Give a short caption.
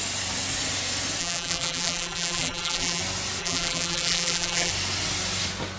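An engine running steadily under a loud hiss.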